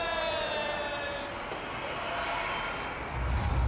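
Projection-mapping show soundtrack over outdoor speakers: a held tone with overtones slides down in pitch and fades about one and a half seconds in, then a deep low rumble starts near the end.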